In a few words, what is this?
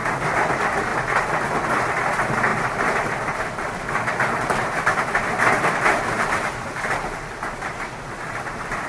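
rain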